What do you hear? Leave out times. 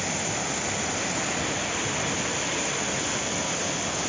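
Waterfall's steady rush as water pours onto rocks close by.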